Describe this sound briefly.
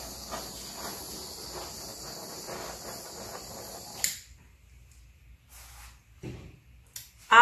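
Handheld butane torch hissing steadily as its flame is passed over wet poured acrylic paint.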